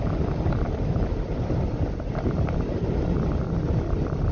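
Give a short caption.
Steady low rumble of a car driving on a snow-covered highway, heard from inside the cabin: tyre and road noise with the engine.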